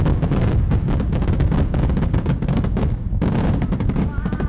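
Aerial fireworks shells bursting in a rapid, unbroken barrage, dense bangs and crackling following one another many times a second.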